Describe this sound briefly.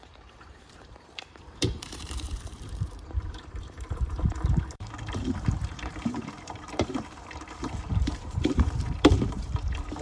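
Hot pomegranate juice and boiled arils being poured from a cooking pot into a stainless steel colander, the juice splashing and draining through into the pot below, with a couple of sharp knocks of metal cookware.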